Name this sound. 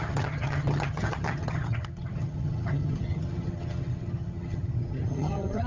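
applause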